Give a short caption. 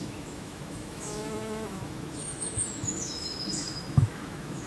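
Woodland field-recording ambience: a small bird's high chirping phrase, stepping down in pitch, repeats several times over a low background rumble.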